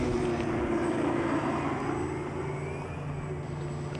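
Electric motor and propeller of the Twin Twirl, a scratch-built foamboard RC gyrocopter-style plane, flying overhead. It is a steady buzzing whine whose pitch wavers slightly, fading gradually.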